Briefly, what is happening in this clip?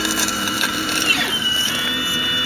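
Radio-controlled model Hitachi ZX870 excavator working.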